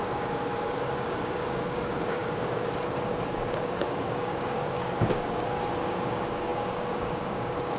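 Steady hiss and low hum of room noise, with scattered faint clicks and brief high tinkles as a Bengal kitten plays in a rope basket, the small bell on its collar jingling.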